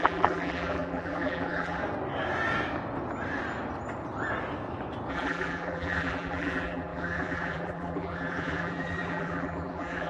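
Crows cawing over and over, about two harsh calls a second.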